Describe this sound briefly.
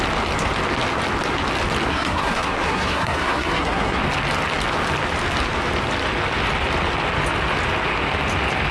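Steady rain falling on a rooftop: an even hiss full of many separate drop ticks.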